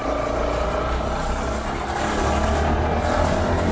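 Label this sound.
vehicle horn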